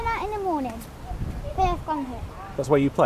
Efford Walk Two: My school - My school